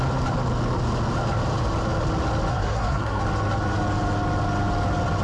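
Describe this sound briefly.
Mini stock race car's four-cylinder engine heard loud from inside the cockpit, the revs falling slowly and steadily off the throttle.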